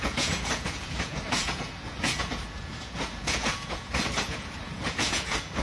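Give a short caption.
Passenger train coaches rolling slowly past, their wheels clicking steadily over the rail joints over a low rumble.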